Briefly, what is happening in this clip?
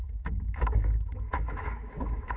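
Water splashing and lapping against a stand-up paddleboard as it is paddled, with many sharp little splashes.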